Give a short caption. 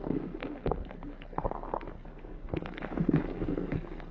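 Crickets chirping steadily over a low hum.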